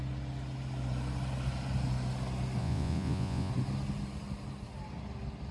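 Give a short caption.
Engine of a canal-cleaning workboat running steadily with an even hum as it works its hydraulic leaf rake.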